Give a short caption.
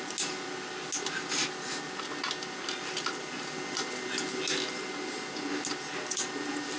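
Kitchen scissors snipping through a boiled chicken thigh.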